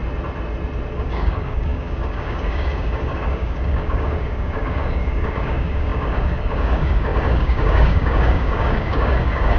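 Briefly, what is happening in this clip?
GE ES44AC diesel locomotives idling.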